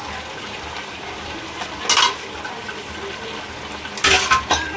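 Steel spatula clinking and scraping against a black kadhai while goat tripe is stirred into the masala, in a few short clatters about two seconds in and again near the end.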